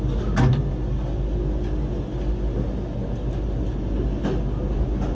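Gateway Arch tram capsule riding up inside the arch leg: a steady low rumble and rattle, with a sharp click about half a second in and two more near the end.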